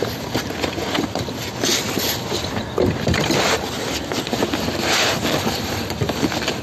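Rustling, scraping and light knocks of a coiled rope being picked up and handled on a boat's deck, loudest about three seconds in.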